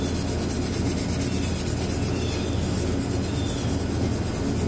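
Quick, repeated scratchy strokes of a red abrasive pad scrubbing the rust off a small steel screw head, over a steady low hum.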